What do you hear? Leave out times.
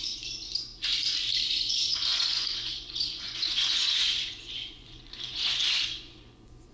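A hand rattle (shaker) is shaken in about four bursts of hissing rattle.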